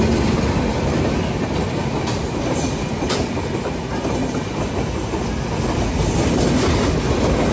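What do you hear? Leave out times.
Passenger express train running through a station.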